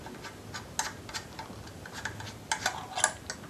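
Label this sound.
trumpet valves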